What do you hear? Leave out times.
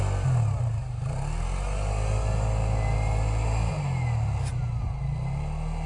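Bombardier Rally 200 ATV's small single-cylinder engine revving up and down over and over as it drives through snow.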